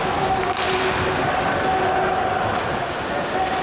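Ice hockey game sound in an arena: steady crowd noise with skates on the ice, and a sharp stick-on-puck clack about three quarters of a second in.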